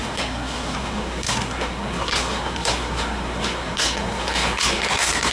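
A small plastic packet crinkling and crackling in short, irregular bursts as it is squeezed and shaken to pour powder out of it.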